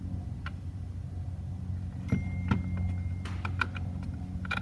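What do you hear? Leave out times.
Plastic housing of a ToolKitRC M4Q battery charger being handled and pressed back together: scattered clicks and light knocks.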